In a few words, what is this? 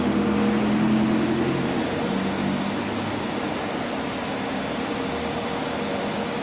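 bus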